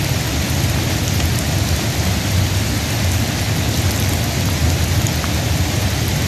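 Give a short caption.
Steady rain, an even hiss with a low rumble beneath it and no single drops or thunderclaps standing out.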